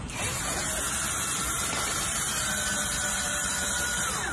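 Cordless drill with a 2.5 mm bit drilling through an aluminium profile: the motor runs at a steady speed for about four seconds. Near the end its whine falls as the drill stops.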